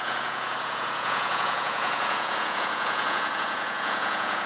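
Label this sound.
excavator engine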